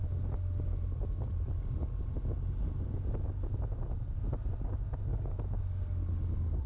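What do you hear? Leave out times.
Wind buffeting a helmet-mounted camera's microphone over a BMW R1200GS boxer twin running on a mountain descent.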